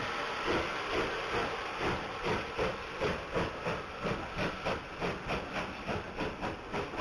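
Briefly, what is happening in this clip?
Steam locomotive pulling away with a train.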